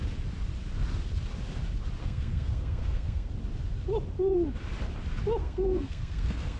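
Strong wind buffeting the microphone throughout. Twice, about three and a half and five seconds in, a short two-note hooting call sounds over it, a quick high note then a lower falling one.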